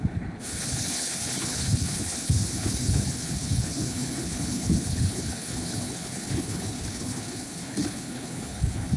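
A steady hiss sets in sharply about half a second in and holds. Under it are irregular soft low knocks of typing on a computer keyboard.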